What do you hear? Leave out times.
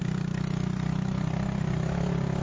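Motorcycle engine running steadily under way, carrying several riders.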